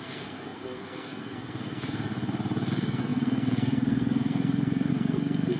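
A motor vehicle's engine running as it passes, swelling to its loudest about three and a half to four and a half seconds in and then fading.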